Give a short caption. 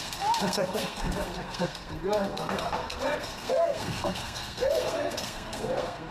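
Players shouting to each other.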